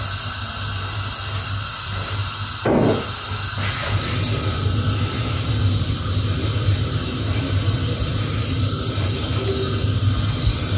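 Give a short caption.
Steady low hiss of a lit gas hob burner under a frying pan.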